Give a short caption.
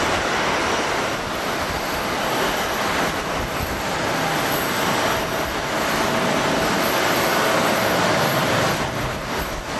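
Jet engines of a taxiing Airbus A330 airliner: a steady rush of jet noise with a faint high whine.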